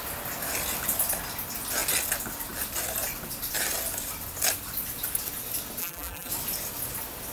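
Paintbrush dabbing and spreading Mod Podge over torn book-page scraps: faint wet, sticky brushing with a few light taps.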